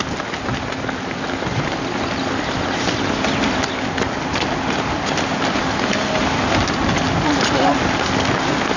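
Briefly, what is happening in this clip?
Running footsteps of many road-race runners on asphalt, a dense patter of shoe strikes that goes on without a break, mixed with the voices of spectators.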